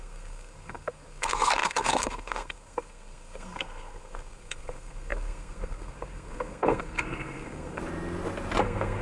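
A car heard from a dashcam inside the cabin: a burst of loud rattling knocks about two seconds in, then scattered light ticks. In the second half the car's engine hum strengthens as it pulls away and gathers speed.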